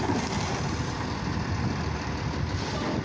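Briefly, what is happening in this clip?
Automated side-loader garbage truck running at the curb, its engine and hydraulics working steadily as the side arm grabs a cart.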